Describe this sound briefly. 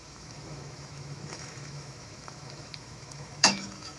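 An egg frying in a stainless steel pan.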